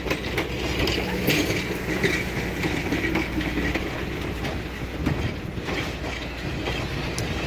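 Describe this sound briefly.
Passenger railroad cars rolling past on the track, their wheels clicking over the rail joints.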